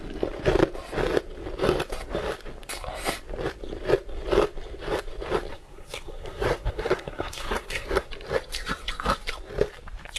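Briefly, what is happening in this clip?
Close-miked crunching and chewing of green sweet ice: a long, continuous run of crisp crunches as frozen chunks break between the teeth.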